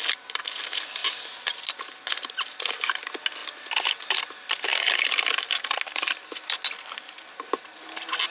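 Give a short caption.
A cardboard box being opened and unpacked by hand: cardboard lids and inserts sliding and scraping, plastic bags and wrapping crinkling, with scattered small taps and clicks.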